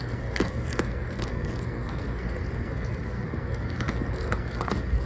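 Young raccoon chewing dry cereal: faint, scattered small crunches and clicks, a few near the start and a quick cluster about three and a half seconds in.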